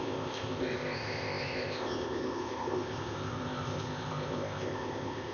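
Walk-behind lawnmower running steadily while being pushed through grass, a constant motor hum with a brief higher whine about a second in.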